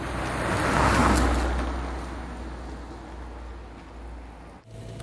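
Vintage police saloon car driving along a road, its engine and tyre noise swelling to a peak about a second in and then easing off. Just before the end it gives way abruptly to a steadier engine hum heard from inside the car.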